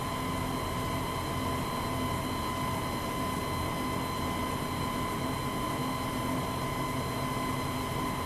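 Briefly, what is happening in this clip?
Diamond wire saw running steadily through granite, the wire whirring over its guide wheels with a steady whine, while coolant water splashes off the wire and stone.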